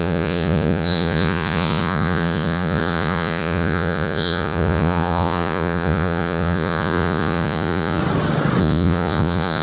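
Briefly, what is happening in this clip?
Small motorcycle riding along a road: its engine running steadily under the riders, with wind rush and passing traffic.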